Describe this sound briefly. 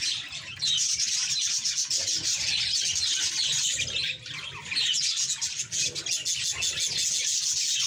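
A colony of budgerigars chattering, many birds calling at once in a continuous stream of quick chirps and warbles.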